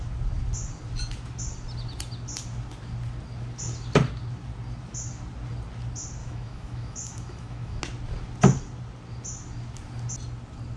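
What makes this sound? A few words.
knife impact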